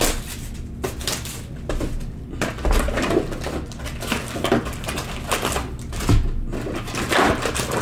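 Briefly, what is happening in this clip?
Clear plastic wrap and foil trading-card packs crinkling and tearing as they are unwrapped and handled, in irregular crackles of varying loudness.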